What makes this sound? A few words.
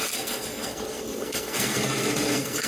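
cardboard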